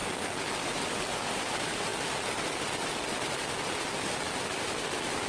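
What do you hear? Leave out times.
Steady rain falling on wet paved ground: an even, unbroken hiss.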